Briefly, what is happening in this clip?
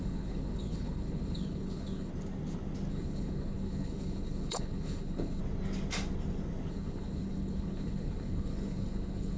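Steady low machine hum with a constant drone, like an idling engine.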